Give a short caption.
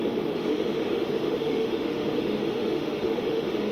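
Dell PowerEdge T420 server's cooling fans running, a low steady whir.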